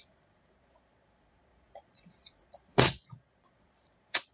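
A person drinking water from a glass, with faint swallows and mouth clicks. About three seconds in comes one loud, sharp sound, and near the end a shorter one.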